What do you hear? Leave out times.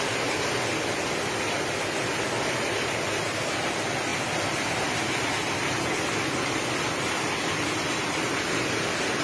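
Heavy tropical rain pouring down in a steady, dense hiss that does not let up.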